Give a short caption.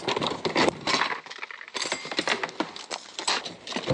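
Hands rummaging through a plastic storage bin of mixed belongings: rustling and shuffling, with many short clinks and knocks of hard objects, glass among them, against each other and the bin.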